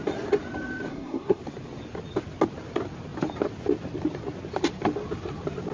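Handling noise of a PVC model boat hull: irregular light knocks and clicks as fingers grip, tap and turn the plastic, with two sharper knocks near the middle.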